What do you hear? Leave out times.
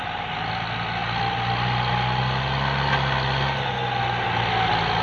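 Kubota tractor's diesel engine working under load as it pushes brush and soil with a front blade, its pitch rising and falling with the load. A steady high whine rides over the engine.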